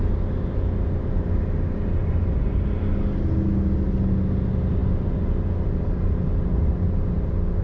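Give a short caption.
Duramax 3.0-litre inline-six turbodiesel truck driving up a long mountain grade, a steady low drone of engine and road noise with no change in pitch, the engine giving all the power it has.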